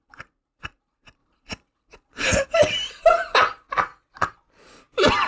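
A person laughing hard in short breathless bursts and gasps. It is near silent at first apart from a few small clicks, and the bursts grow louder about two and a half seconds in.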